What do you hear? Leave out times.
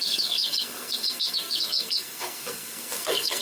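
Young mini bantam chickens peeping.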